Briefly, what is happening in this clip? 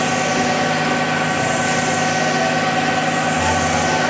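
Concrete mixer truck's diesel engine running steadily while it pours concrete down its chute, a constant hum with a hiss over it.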